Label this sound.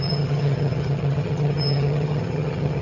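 diesel train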